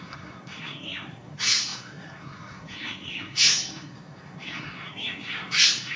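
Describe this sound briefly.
Two pet birds chirping and calling.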